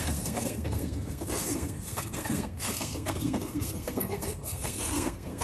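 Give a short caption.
Freight cars rolling past, their steel wheels clattering over the rail joints, sped up threefold into a rapid, continuous patter of clicks.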